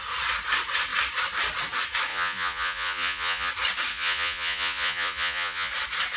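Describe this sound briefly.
Hand sanding: sandpaper rubbed in fast back-and-forth strokes over the wooden ribs of a glider wing. It comes in runs of strokes broken by several short pauses.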